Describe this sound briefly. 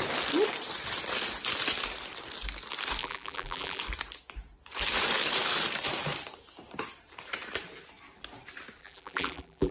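Plastic food packaging and bags crinkling and rustling in irregular bursts as groceries are picked up and handled, with a few short pauses and the odd light knock of an item being set down.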